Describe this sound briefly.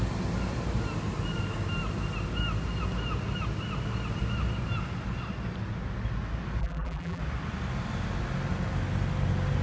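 Outdoor ambience of wind rumbling on the microphone over steady distant road traffic.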